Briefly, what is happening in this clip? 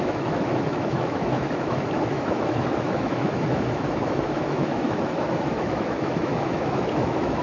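Clear mountain stream tumbling over rocks in small cascades, making a steady rush of water.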